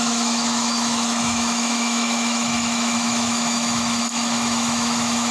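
Electric popcorn maker running: a steady motor hum with an even rushing noise, and one sharp click about four seconds in.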